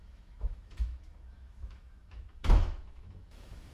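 A house's front door is pushed shut with one loud thud about two and a half seconds in. A few soft knocks come before it.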